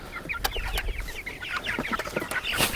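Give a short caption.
A flock of young meat chickens, about two weeks old, cheeping continuously in many short, high calls while they wait to be fed, with a few sharp knocks among them.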